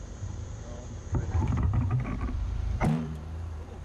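Steady low engine hum, with one sharp snap about three seconds in as a bowfishing bow is shot and the arrow strikes the water.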